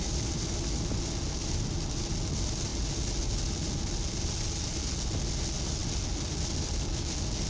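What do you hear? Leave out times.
Steady road noise heard inside a car at highway speed in heavy rain: a deep rumble with the hiss of tyres on the wet road and rain hitting the windshield and roof.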